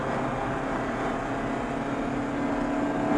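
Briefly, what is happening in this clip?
Race car engine running under acceleration, heard from inside the stripped, roll-caged cockpit over road and wind noise.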